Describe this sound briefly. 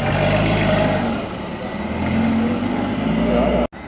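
Volvo military off-road vehicle's engine running under load at low speed as it crawls through a muddy rut, its pitch rising and falling with the throttle.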